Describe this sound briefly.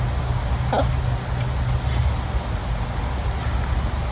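Steady chirring of crickets over a low rumble, with a few short, high, downward-sliding peeps from a chick and a few sharp knocks.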